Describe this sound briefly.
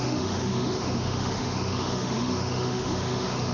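A speedboat's engine running steadily at cruising speed, heard from the deck as an even low hum, mixed with a steady rush of water along the hull.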